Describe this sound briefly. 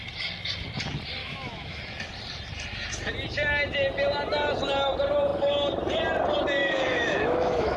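Spectators' voices and chatter.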